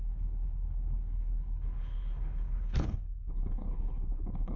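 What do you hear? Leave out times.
Semi-truck diesel engine idling, a steady low rumble heard inside the cab.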